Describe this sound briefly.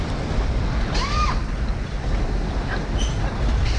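Alpine-coaster bobsled car running fast along its steel tube rails.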